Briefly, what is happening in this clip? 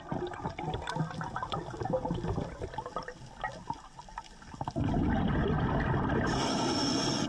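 Scuba diver breathing underwater through an Atomic regulator.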